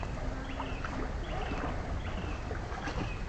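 A steady low rumble of water and wading noise in a shallow stream, with a short high chirp that repeats about every two-thirds of a second.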